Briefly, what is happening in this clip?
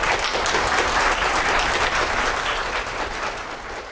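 Audience applauding.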